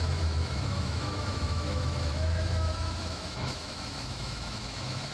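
Gravity-feed paint spray gun hissing with compressed air as paint is sprayed onto a car body, over a steady low rumble that drops away about three and a half seconds in.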